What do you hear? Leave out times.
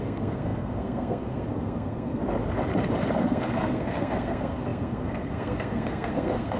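A dog splashing as it bounds through shallow river water, over a steady rush of water.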